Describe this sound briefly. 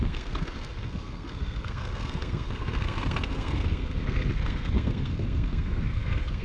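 Wind rushing over the microphone during a fast downhill mountain-bike descent, with the bike rattling and knocking over rough dirt trail and the tyres rumbling underneath.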